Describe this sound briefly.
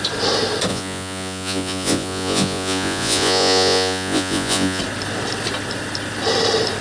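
White pigeons pecking at scattered sunflower seeds on a wooden ledge: faint, irregular sharp ticks and taps, with a few soft rustles in between.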